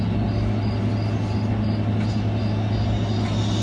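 A short high-pitched chirp repeating about three times a second, cricket-like, over a steady low hum.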